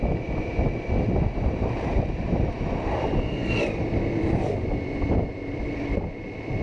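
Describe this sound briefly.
Touring motorcycle engine running at road speed, with wind rushing over the microphone.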